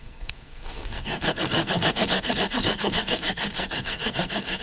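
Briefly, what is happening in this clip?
Hand saw cutting through a dead branch with fast, even back-and-forth strokes.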